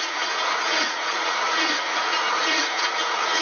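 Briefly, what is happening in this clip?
Electric hand planer running and cutting along a maple cue shaft blank: a motor whine under a rough cutting noise.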